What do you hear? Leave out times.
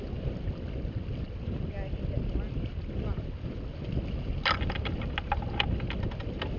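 Steady wind buffeting the microphone and water rushing past the hull of a C&C 34/36 sailboat under sail.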